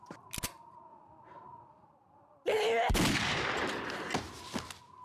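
Gunfire in a drama soundtrack: a sudden loud burst of shots about two and a half seconds in, the heaviest report just after, then a few more sharp cracks as it trails off.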